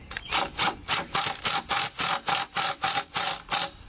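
Makita cordless impact driver hammering a Tapcon masonry screw through a steel bracket into brick, starting about half a second in. It comes as a quick train of rattling pulses, about four or five a second, over the motor's whine.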